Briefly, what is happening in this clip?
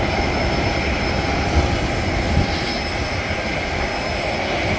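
Steady airport apron noise: the faint, even whine of a distant jet engine over a low rumble of wind on the microphone.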